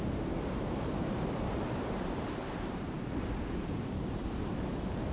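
Ocean surf washing up a sandy beach in a steady, even rush, mixed with wind buffeting the microphone.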